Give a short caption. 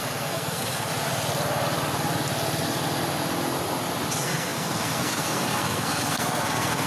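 A motor vehicle passing close by.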